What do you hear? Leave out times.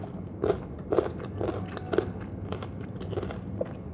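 Close-miked eating sounds: chewing, wet mouth clicks and smacks as boiled egg and curried rice are eaten by hand, with fingers squishing and mixing rice on a steel plate. Short clicks come throughout.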